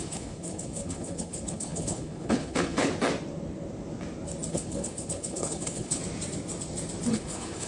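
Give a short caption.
Grooming scissors snipping through a dog's facial fur close up: a quick, uneven run of small clicks.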